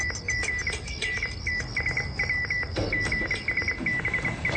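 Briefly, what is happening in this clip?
Crickets chirping in a steady repeating rhythm.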